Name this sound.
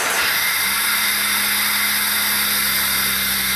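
car engine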